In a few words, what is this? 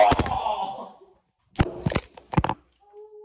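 voice and knocks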